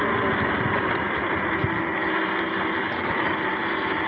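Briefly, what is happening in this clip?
Sur-Ron X electric dirt bike riding over wet pavement: a whine from its electric motor and drivetrain over a wash of wind and tyre hiss.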